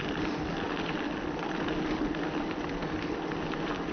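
Hardtail e-bike riding over a forest trail: tyre rumble and a steady hum, with many short rattles and clicks from the bike.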